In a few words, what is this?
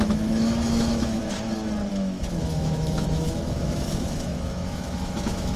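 rally car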